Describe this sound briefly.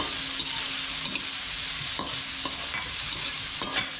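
June beetles (salagubang) sizzling steadily in hot oil in a metal wok while a metal slotted turner stirs them, scraping and knocking against the pan with scattered clicks. The beetles are being fried until crunchy.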